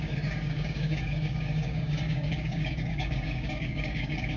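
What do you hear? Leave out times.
A car engine running steadily, with people talking in the background.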